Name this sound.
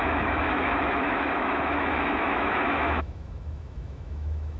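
rocket motor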